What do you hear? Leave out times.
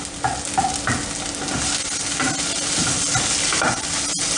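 A wooden spatula scraping and stirring boiled potato pieces in a nonstick pan, in short repeated strokes, over a continuous sizzle of hot oil and ghee frying.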